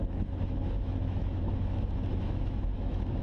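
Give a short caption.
Steady road and engine rumble inside a closed car's cabin, with heavy rain drumming on the car.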